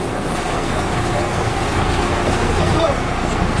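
Boat's engine running steadily, with water rushing past the hull.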